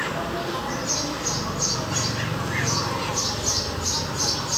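Short, high chirps repeating about three to four times a second, broken by brief pauses, over a low steady hum.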